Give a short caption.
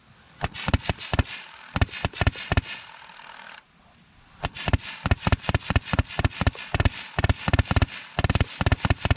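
A scale 20 mm auto cannon firing full auto.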